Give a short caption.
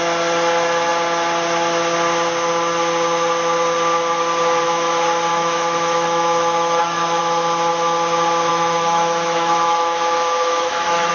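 Router spindle on a Torchmate Routermate CNC table running steadily while it cuts wet Three Rivers stone.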